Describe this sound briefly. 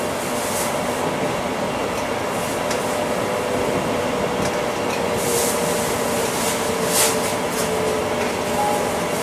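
Class 345 electric train running, heard from inside the carriage.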